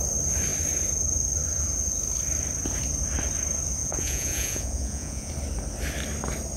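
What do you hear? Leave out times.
Footsteps walking downhill on a stone trail strewn with dry leaves: irregular steps and scuffs.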